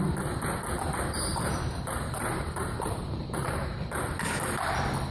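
Table tennis balls clicking off paddles and tables in rallies: a quick string of light clicks, with two louder hits about four and a half seconds in.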